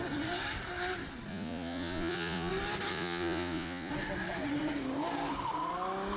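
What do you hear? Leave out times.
Nissan Silvia S15's 900 hp turbocharged 2JZ straight-six engine revving up and down over and over as the car drifts, over steady tyre-squeal noise from the rear tyres spinning in smoke.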